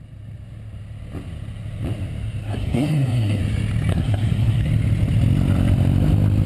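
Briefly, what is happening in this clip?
A column of motorcycles, cruisers and sport bikes, riding past one after another, their engines running loud and steady.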